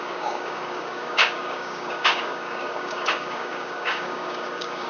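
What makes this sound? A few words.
spoon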